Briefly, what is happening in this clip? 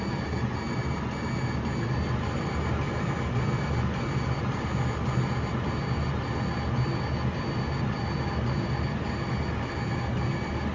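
A 50 W CO2 laser engraver raster-engraving cardboard: the machine runs with a steady hum and whir, while the laser head's motors sweep it rapidly back and forth. A faint high whine comes and goes with each pass.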